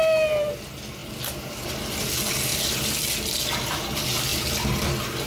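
Kitchen tap running into a stainless steel sink, washing spilt tea down the drain while a ceramic mug is rinsed under the stream. A held, slightly falling tone fades out in the first second.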